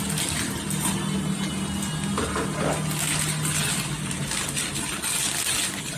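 Pot of water with cabbage and meatballs bubbling as it comes to the boil on a gas stove, over a steady low hum.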